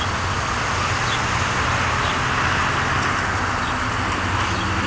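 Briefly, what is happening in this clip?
A diesel freight train approaching: the low rumble of its GE locomotives grows slowly louder.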